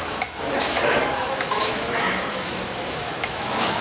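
Spoon and fork clinking and scraping against a plate during a meal: several sharp clinks over a steady background din.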